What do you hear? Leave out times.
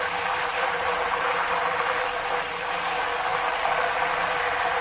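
Raw banana slices deep-frying in hot oil on high flame: a steady, dense sizzle and crackle as the water in the fresh, still-soft slices boils off, the early stage of frying before the chips dry out.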